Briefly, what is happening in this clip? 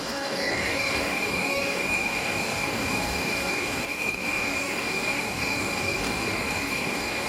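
Mazak CNC lathe spindle spinning up.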